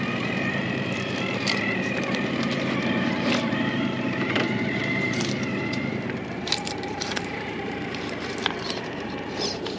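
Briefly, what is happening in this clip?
Radio-controlled rock crawler's electric motor and geartrain whining at low crawling speed, wavering as the load changes. Its tyres scrape and crunch over rock.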